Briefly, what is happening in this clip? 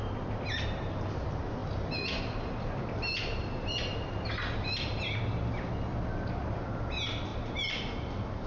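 Wild birds chirping and calling in many short, separate notes, some in quick runs, over a steady low rumble.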